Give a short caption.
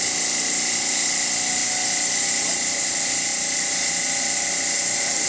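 Park Fusion bridge saw's Terminator Xtreme"S" diamond blade cutting a miter through stone under water spray: a steady high whine over the hiss of water.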